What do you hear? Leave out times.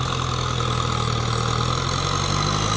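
Kubota M6040 SU tractor's diesel engine working steadily while it pulls a rotary tiller through paddy mud, its pitch rising and falling several times.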